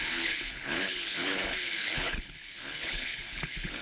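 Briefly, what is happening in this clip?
Motocross dirt bike engine revving up and falling off again and again as the rider accelerates and backs off around the track, heard from a helmet camera with wind rushing over the microphone. Sharp thuds from bumps and landings break in now and then.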